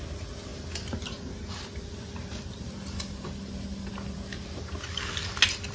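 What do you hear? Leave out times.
Scattered light clicks and taps of spoons and dishes as people eat, over a faint steady hum.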